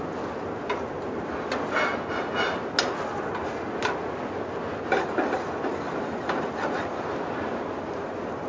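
Flour-dusted shrimp sizzling in hot olive oil in a frying pan as they brown. Several short clicks and clinks of utensils, bunched around two, five and seven seconds in.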